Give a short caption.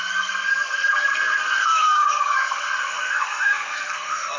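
Several emergency vehicle sirens sounding at once.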